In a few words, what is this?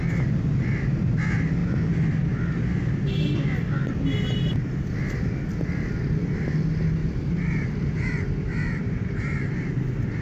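bird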